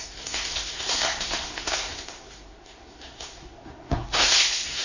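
Foil trading-card pack crinkling as it is torn open and handled, in two bursts: the first two seconds and again about four seconds in.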